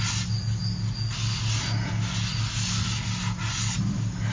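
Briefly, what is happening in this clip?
Rustling and handling noises from hands working over the engine bay with a box and a rag.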